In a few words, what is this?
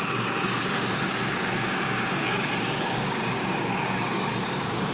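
generator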